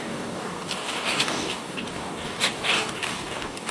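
Husk of a cooked ear of corn being peeled back by hand: faint, irregular dry rustling and crackling with a few small snaps.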